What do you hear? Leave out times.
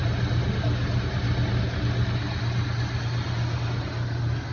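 Homemade magnet engine with a 5 kg flywheel and crankshaft running steadily, turned by a small 12 V electric motor: a continuous low mechanical hum.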